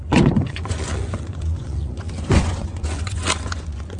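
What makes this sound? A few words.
knocks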